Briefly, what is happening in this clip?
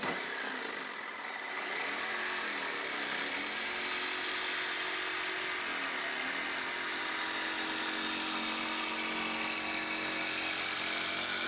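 Corded Ridgid jigsaw cutting a curved line through a wood panel, its motor running with the blade chattering through the wood.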